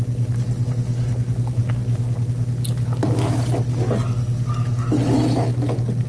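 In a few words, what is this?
cooking pot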